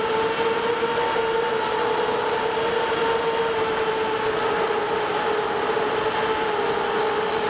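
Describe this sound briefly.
A KingKong 260 FPV racing quadcopter's motors and propellers whine in flight, heard through the onboard camera's microphone.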